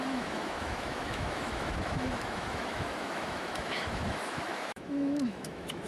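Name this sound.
river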